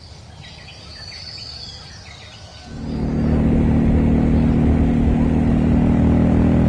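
A faint high-pitched whine at first. About halfway in it gives way suddenly to a motorcycle engine running steadily and loudly close by.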